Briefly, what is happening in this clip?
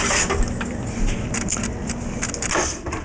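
Scattered light clicks and clatters of things being handled in a kitchen.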